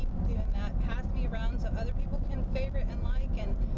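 Steady low rumble of a car being driven, heard from inside the cabin, under a woman's talking voice.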